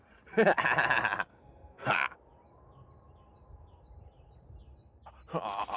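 A person's voice making wavering, wobbly-pitched non-word vocal sounds, twice in the first half and again near the end. In the quieter stretch between come faint high bird chirps in a quick series, about three a second.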